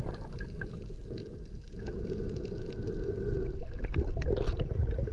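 Underwater sound picked up by a camera in a dive housing during a freedive: a muffled, steady rumble of water with some held tones. There is a cluster of sharp clicks a little past the middle.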